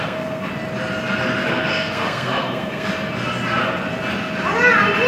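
Background chatter of museum visitors over a faint steady tone, with one voice coming through more clearly about five seconds in.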